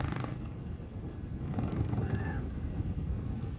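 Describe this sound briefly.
Dual-sport dirt bike engine running and pulling through loose sand.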